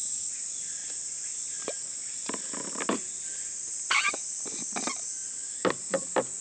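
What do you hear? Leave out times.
Ice cubes clinking against a stainless steel camping cup as they are poured in and settle: scattered sharp clinks, some in quick clusters, over a steady high drone of insects.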